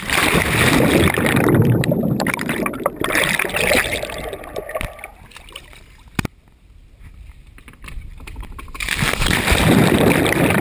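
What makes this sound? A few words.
pool water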